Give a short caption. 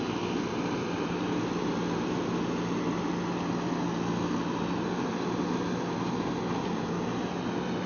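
JCB 3DX backhoe loader's diesel engine running steadily as the machine works.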